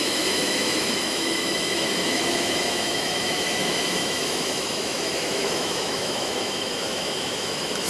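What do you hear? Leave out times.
Stockholm metro train moving along the platform.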